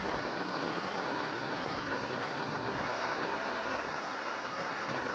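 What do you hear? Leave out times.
Microlight trike in cruising flight.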